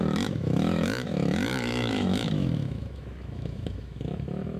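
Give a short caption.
Off-road dirt bike engines revving up and down as the bikes ride past on a dirt course, several times over, with the sound changing abruptly between passes.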